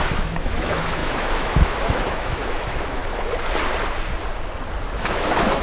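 Small sea waves washing on a beach, with wind gusting over the microphone in slow surges. A loud, shrill whistle blast starts at the very end.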